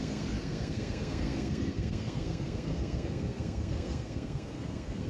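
Wind buffeting the phone's microphone: a rough, fluttering low rumble with no clear pitch.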